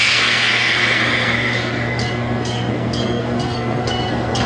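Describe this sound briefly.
Kumamoto Electric Railway 5000-series electric train heard from inside as it pulls away from a station.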